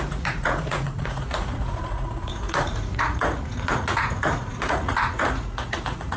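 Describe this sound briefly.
Celluloid-type table tennis ball repeatedly struck by a bat and bouncing on the table.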